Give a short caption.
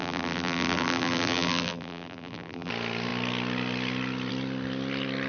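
Harley-Davidson V-twin motorcycle engine accelerating through the gears.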